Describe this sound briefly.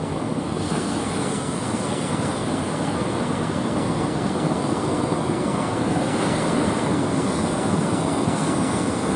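Ocean surf rolling in and breaking steadily, with wind on the microphone. The engine of a wooden outrigger fishing boat coming in through the surf runs underneath.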